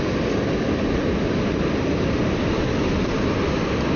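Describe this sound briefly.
Steady rushing of water flowing over a river weir, with a few brief knocks.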